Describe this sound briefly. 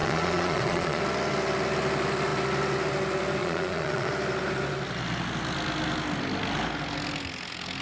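SAME Titan 190 tractor's diesel engine working under load as it pulls a two-furrow plough through the soil.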